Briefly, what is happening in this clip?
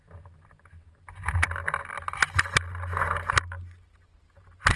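Close rustling and clattering handling noise on a camera mounted on an Airrow bow's barrel as it is carried.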